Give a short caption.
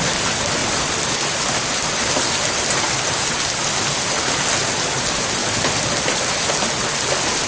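Steady rain, an even hiss with scattered closer drops ticking here and there.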